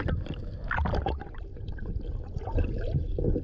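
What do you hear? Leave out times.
Muffled underwater water noise with gurgling bubbles and scattered sharp clicks.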